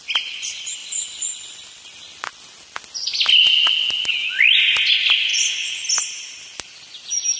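Birds chirping and trilling faintly, several high trills overlapping, with one rising call about halfway through and a few faint clicks.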